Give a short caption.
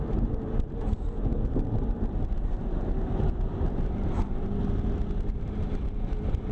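McLaren 12C's twin-turbocharged 3.8-litre V8 heard from inside the cabin at racing speed. The engine note rises and falls with the revs over heavy road and wind rumble.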